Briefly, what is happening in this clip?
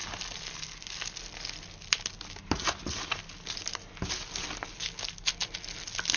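Hands squeezing and crumbling glitter-coated dyed gym chalk into powder: a steady run of soft crunches and crackles, with sharper snaps here and there as harder pieces break.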